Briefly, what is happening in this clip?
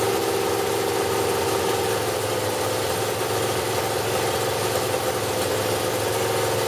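1970 BRM P153 Formula 1 car's 3-litre V12 idling in a stationary car, its engine speed dropping and picking up slightly a few times.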